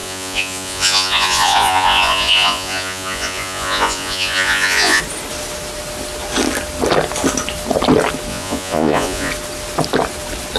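Milk poured from a carton into a glass mug for about five seconds, the pouring sound rising in pitch as the mug fills. Then several gulps as the milk is drunk.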